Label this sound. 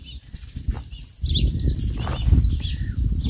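bird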